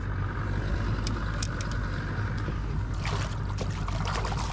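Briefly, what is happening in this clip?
A caught fish splashing at the water's surface as it is released over the side of a boat.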